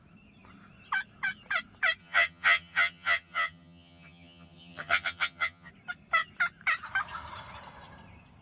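Turkey yelps: a run of about nine loud notes, each falling steeply in pitch, about four a second. About a second later comes a quicker, more broken run, ending in a short rough scratchy noise.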